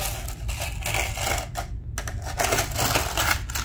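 Small metal machine bolts clicking and rattling against each other in a series of irregular light clicks as a couple are picked out of a handful or package.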